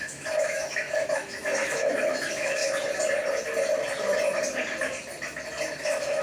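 A pig urinating onto a tiled shower floor: a continuous splashing stream of liquid.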